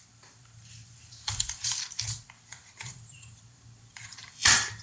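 Small components being handled in a clear plastic storage case: faint rustling and light clicks, then one sharp plastic click near the end, the loudest sound.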